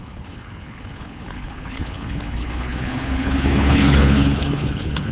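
A car driving past: engine and tyre noise swell over a couple of seconds, are loudest about four seconds in, then fade away. Two short clicks come soon after the peak.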